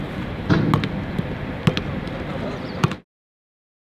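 A football struck back and forth between players in a keep-up passing drill: three sharp thuds of the ball about a second apart. The sound then cuts out to dead silence for the last second.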